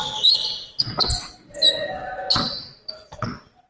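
A basketball being dribbled on a hardwood gym floor: a handful of sharp bounces at uneven spacing, along with short high squeaks from sneakers on the court.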